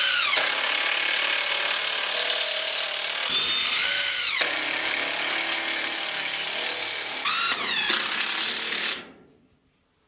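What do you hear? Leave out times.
Runs of hammer strikes on a sheet-steel roofing panel.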